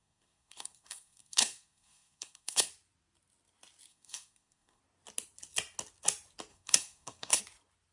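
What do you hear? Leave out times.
Dust removal sticker dabbed again and again on an iPhone's rear camera glass, each press and lift giving quick, sharp little clicks and crackles. They come in dense runs.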